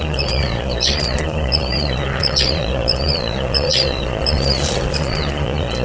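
A small bird chirping over and over in quick, high, up-and-down notes, about two a second, over a faint steady low rumble.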